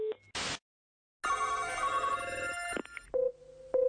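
Telephone call-progress sounds. The last busy-tone beep of a hung-up line, a click and a second of silence, then a telephone ringing for about a second and a half. A steady ringback tone starts near the end as the next call goes through.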